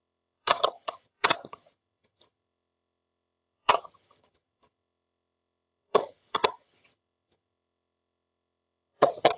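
Plastic Lego Duplo bricks clacking as they are set down and pressed onto a studded baseplate, in about five short clusters of sharp clicks with silence between.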